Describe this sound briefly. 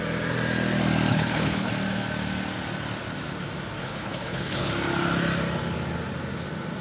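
Road traffic.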